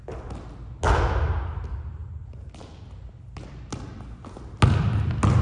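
A basketball being dribbled on a hardwood gym floor, the bounces echoing around the hall: a loud bounce about half a second in and another near the end, with fainter knocks between.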